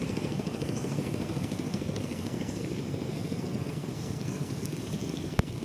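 An engine running steadily with a rapid low chugging, and a single sharp click about five and a half seconds in.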